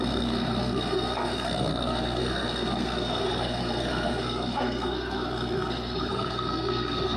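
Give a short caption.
Truck-mounted DTH borewell drilling rig running steadily, a continuous machine drone with a high whine.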